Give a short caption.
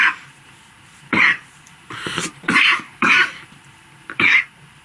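A man coughing and clearing his throat in a string of about nine short, separate coughs.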